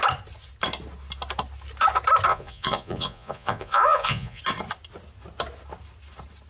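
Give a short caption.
An adjustable wrench working on the oil filter housing of a 3.6 L V6: a run of irregular sharp clicks and short squeaky creaks as the wrench grips and slips on the housing's cap.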